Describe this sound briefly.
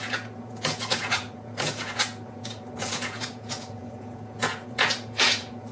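Kitchen knife chopping green onions on a cutting board.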